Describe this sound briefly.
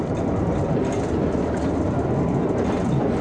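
Interior of a 1949 two-axle type N tram (Konstal, German KSW wartime design) running along the track, its car body rattling and its wheels clattering over the rails.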